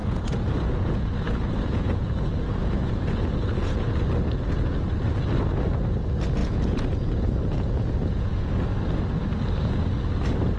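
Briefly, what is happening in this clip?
Steady low wind rumble on the microphone of a bicycle riding a dirt road, mixed with tyre noise on the dirt and scattered light clicks.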